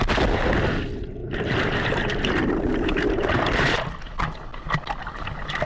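A person jumping from the top of a waterfall into a fast river: a loud splash and plunge, with the mic briefly going dull about a second in, then churning, rushing river water and knocks on the camera.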